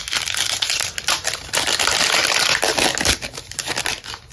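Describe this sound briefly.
Foil wrapper of an NBA Hoops trading-card pack being torn open and peeled back by hand.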